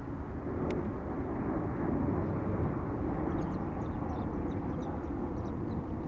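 Boeing 737 jet engines giving a steady rumble as the airliner touches down and rolls out on the runway, growing a little louder about one and a half seconds in.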